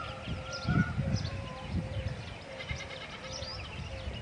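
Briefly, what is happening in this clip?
Small birds twittering throughout, with many quick, high, falling chirps over a faint repeated lower note.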